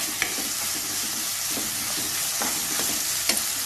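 Grated onion, tomato and slit green chillies frying in oil in a pan, with a steady sizzle. A steel spatula scrapes and knocks against the pan about four times as the mixture is stirred.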